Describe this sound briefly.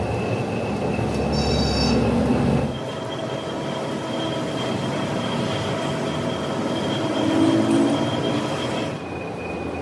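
Metal lathe cutting a steel shaft.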